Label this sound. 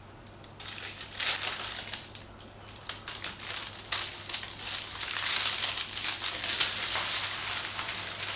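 parchment paper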